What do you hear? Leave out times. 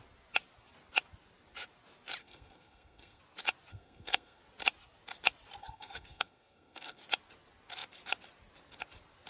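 A kitchen knife slicing fresh lemongrass stalks into thin rings on a wooden chopping block.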